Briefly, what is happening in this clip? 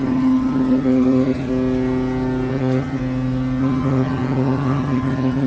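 Ship's horn sounding one long, steady, low-pitched blast, sounded as a memorial salute.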